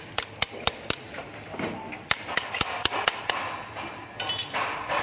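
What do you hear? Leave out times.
Hammer blows knocking the front axle out of an electric scooter wheel.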